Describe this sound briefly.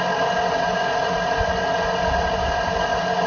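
Harris micro hydro turbine running steadily inside its wooden enclosure box, fed at close to 70 psi of water pressure: an even hum with several held tones over a hiss.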